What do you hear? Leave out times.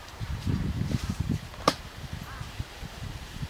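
Wood being chopped with a blade.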